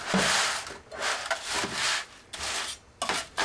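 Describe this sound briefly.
A metal slotted spatula scraping and rolling spaghetti strands across a metal baking pan, coating them in oil, in many short rasping strokes with brief pauses between them.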